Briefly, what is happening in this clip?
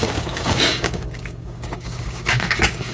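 Paper and packaging rustling as items are handled and lifted out of a box.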